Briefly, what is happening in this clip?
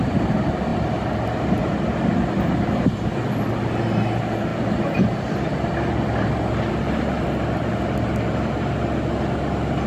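Steady rumble of subway trains on an elevated track.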